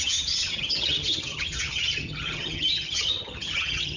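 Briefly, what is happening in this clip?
A flock of budgerigars chattering continuously: many quick overlapping chirps, warbles and squawks.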